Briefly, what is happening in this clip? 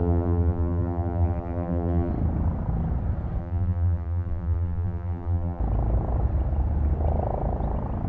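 Melbourne trams on the line: a steady low hum as one tram runs past and away.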